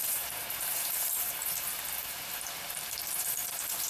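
Breaded pork belly cubes deep-frying in hot soybean oil: a steady sizzle with fine, rapid crackling.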